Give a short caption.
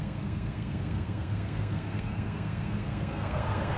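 Jet engines of a Southwest Airlines Boeing 737 on final approach.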